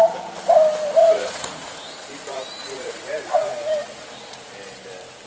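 Rabbit-hunting hounds giving short, wavering, high-pitched yelps, several in the first four seconds.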